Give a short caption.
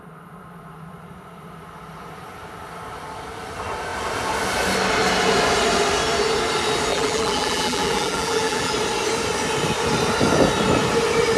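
An Amtrak train hauled by an ACS-64 electric locomotive passes at speed.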